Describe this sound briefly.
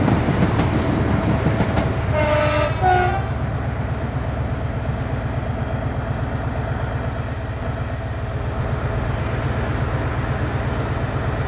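Diesel train noise from a GM 071 class locomotive's two-stroke V12 engine running.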